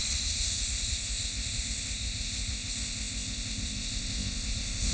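Steady tape hiss with a low electrical hum from an old videotape's leader at the countdown clock, stepping up slightly near the end.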